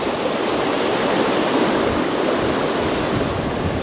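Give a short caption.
A fast, shallow river run rushing over rocks: a steady wash of flowing water.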